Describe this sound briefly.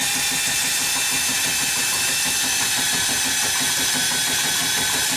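Electric drill driving a drum drain snake, spinning its cable into a kitchen sink drain line.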